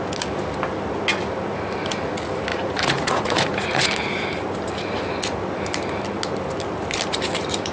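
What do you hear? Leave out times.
Scattered small clicks and taps of paper stickers being peeled off their backing and pressed onto planner pages.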